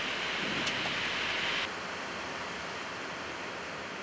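Steady airy hiss of a Boeing 777 flight deck's background noise. About one and a half seconds in it abruptly drops to a quieter, duller hiss.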